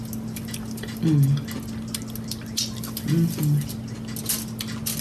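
A person eating: chewing with small wet mouth clicks and smacks, and two short hummed "mm" sounds of enjoyment, about a second in and again around three seconds in.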